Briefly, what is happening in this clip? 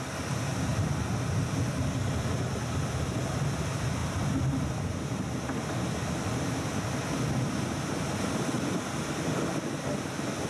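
South Shore Line electric multiple-unit commuter train running at speed, a steady rumble of wheels on rail with hiss above it, heard from inside the front car.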